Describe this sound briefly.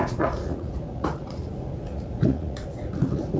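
A deck of tarot cards being shuffled by hand.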